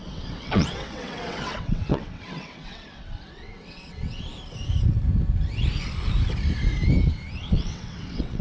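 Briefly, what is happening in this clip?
Electric RC monster truck's brushless motor whining, its pitch rising and falling with the throttle, over a low rumble of tyres on grass.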